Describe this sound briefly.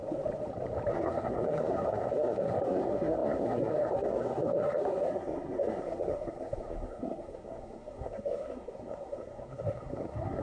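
Scuba diver's regulator breathing heard muffled through an underwater camera housing.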